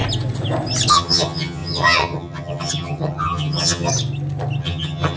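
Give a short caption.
Half-grown Aseel–desi mix chickens clucking and peeping.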